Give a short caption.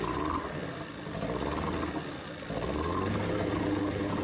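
Johnson 9.9 two-stroke outboard motor running on its freshly rebuilt carburetor, lower unit in a tub of water, idling steadily.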